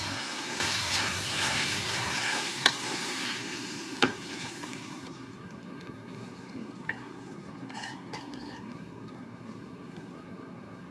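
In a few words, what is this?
frying food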